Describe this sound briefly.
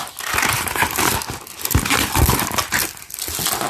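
Clear plastic covering of a diamond painting canvas crinkling as the canvas is handled and unfolded.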